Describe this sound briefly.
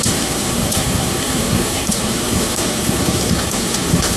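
Sparse typing on a laptop keyboard: irregular single key presses and clicks.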